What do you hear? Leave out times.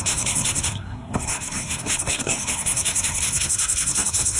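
Green colored pencil scratching on paper in rapid short back-and-forth strokes, hatching in grass.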